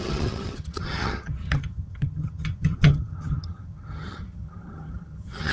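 The flintlock lock of a Brown Bess musket being worked loose and lifted out of its wooden stock: scattered light metal clicks and taps with soft handling noise, the loudest tap about two and a half seconds in.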